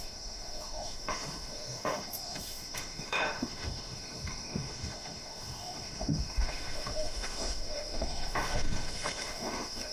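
A long thin wooden rolling pin (oklava) rolling a thin sheet of yufka dough back and forth on a wooden board, with rubbing and scattered knocks of the pin on the board and a louder bump about eight and a half seconds in. Small chirps and a steady high hiss sound in the background.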